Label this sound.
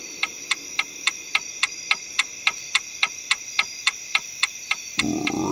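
clock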